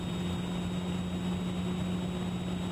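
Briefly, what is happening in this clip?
Electric motor and propeller of a HobbyZone Super Cub RC airplane, fitted with an E-flite Park 480 brushless motor, running steadily in flight as heard from the onboard camera. It is a constant low drone with a thin high whine above it and a rush of air noise.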